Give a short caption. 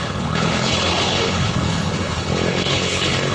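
Road traffic passing.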